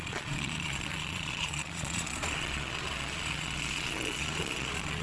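Small vehicle engine running steadily at low speed, a low, even throb.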